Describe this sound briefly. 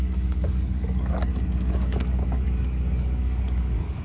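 Steady low cabin drone inside a Boeing 737-800.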